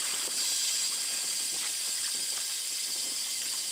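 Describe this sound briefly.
Small electric motor whining steadily at a high pitch.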